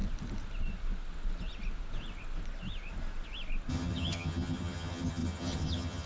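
A single hunting-rifle shot about two-thirds of the way in, loud and sudden, with a short echo trailing off. Before it, a steady high-pitched whine and faint chirps sit in the background.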